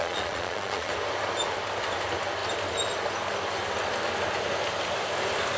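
Model 2D2 9100 electric locomotive and its coaches running along model railway track, a steady rolling and motor noise.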